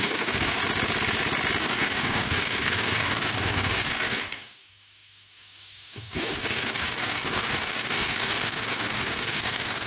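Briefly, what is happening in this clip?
Pneumatic impact wrench running in long bursts, about three of them, driving lag bolts through a steel angle bracket into oak timber. A few knocks of hand work come before the first burst.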